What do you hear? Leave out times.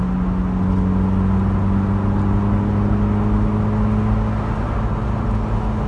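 An old retro Vauxhall's engine heard from inside the cabin, running steadily at cruise with a low growl. Tyre noise from the wet road runs under it.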